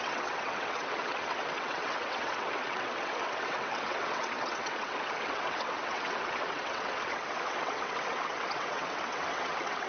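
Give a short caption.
Water of a flowing river or stream, a steady rushing.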